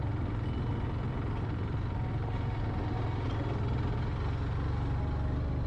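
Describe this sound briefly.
Yamaha motorcycle's engine running steadily under way, with a constant low rumble.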